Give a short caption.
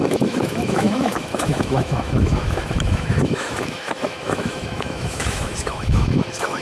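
Hurried footsteps on a dirt trail, irregular short steps, with low voices now and then.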